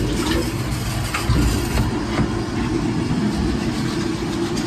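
Teeth being brushed with a toothbrush, faint scrubbing over a steady low hum.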